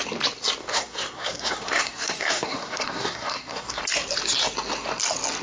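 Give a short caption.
Close-miked chewing of an egg-battered beef pancake (yukjeon), with many short, sharp wet mouth clicks at an uneven pace.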